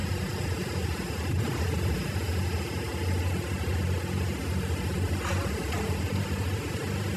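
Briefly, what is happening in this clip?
Heavy diesel machinery engine running steadily with an even, low hum.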